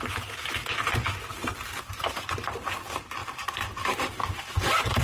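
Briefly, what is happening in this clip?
Packing a wireless microphone kit into its zippered hard-shell carrying case: irregular rustling and scraping of the case's fabric lining and straps, with scattered small clicks and knocks as cables and devices are tucked in.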